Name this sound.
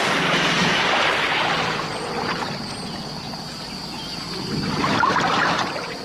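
water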